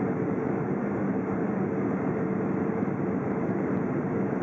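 Steady jet airliner cabin noise inside a Boeing 777-200 on descent, a blend of engine and airflow rush with a constant hum running through it.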